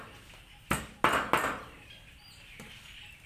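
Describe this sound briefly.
Cleaver mincing raw pork on a round chopping board.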